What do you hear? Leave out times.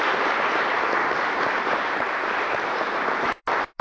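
Audience applauding, many hands clapping together.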